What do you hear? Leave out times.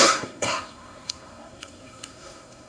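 A man coughs.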